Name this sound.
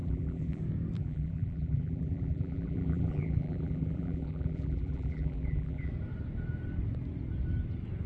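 engine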